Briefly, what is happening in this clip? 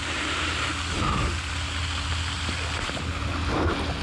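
Steady wash of wind and water noise, with a few short sharp sounds.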